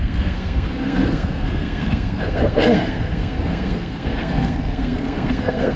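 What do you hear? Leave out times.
Wind buffeting the camera microphone on a moving bicycle: a steady, uneven low rumble.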